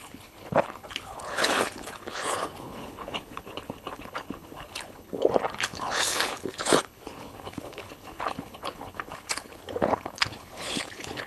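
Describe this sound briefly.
Close-miked eating: biting into and chewing a battered green pepper stuffed with beef, in irregular bites and chews.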